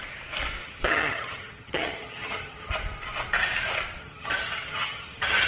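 Large kitchen knife cutting lengthwise through raw bitter melons: a run of crisp crunching cuts, several sharp strokes roughly a second apart.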